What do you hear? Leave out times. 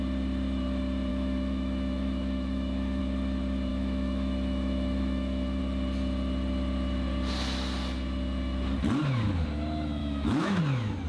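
BMW GT3 race car's twin-turbo engine idling while warming up.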